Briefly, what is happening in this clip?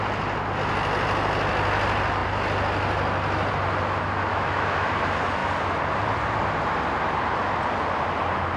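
Boeing 777-300ER's GE90 turbofans heard on final approach, a steady rushing jet noise.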